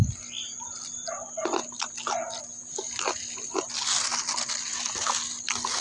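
A person biting and chewing small raw wild cucumber fruits: scattered sharp crunching clicks, then a denser crisp chewing noise in the second half.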